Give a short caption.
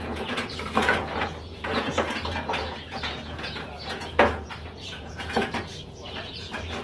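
Irregular clinks and knocks of dishes and metal utensils being handled, over a low steady hum.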